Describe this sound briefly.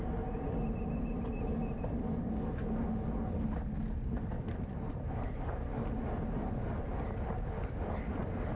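Steady wind and rolling noise of a bicycle being ridden at speed, a loud low rumble with a steady hum over it.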